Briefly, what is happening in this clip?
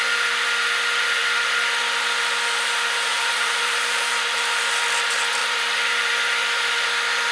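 Wood lathe running with a steady motor whine.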